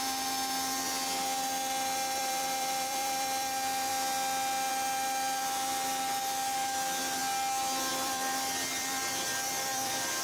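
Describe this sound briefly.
Rotary collider mill running at about 5000 rpm: a loud, steady mechanical whine with several constant tones over a rushing noise.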